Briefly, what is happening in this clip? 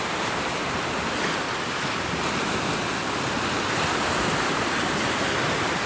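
Ocean surf, waves breaking and washing in as a steady rushing noise that swells and eases gently.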